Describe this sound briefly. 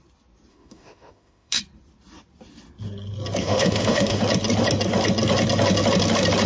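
Vintage Gamages electric sewing machine stitching fabric in three runs of fast, even stitching.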